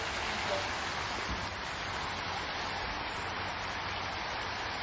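Fountain jets splashing down into a pond: a steady patter of falling water.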